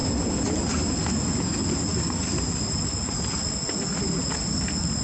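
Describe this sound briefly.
Insects buzzing steadily in two unbroken high tones, over a low background rumble with a few faint clicks.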